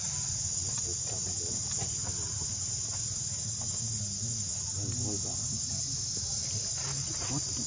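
A steady, high-pitched insect drone fills the air without a break, with faint wavering sounds lower down now and then.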